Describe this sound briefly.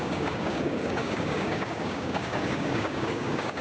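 Canadian National freight train's diesel locomotives approaching and passing, sounding two long horn blasts.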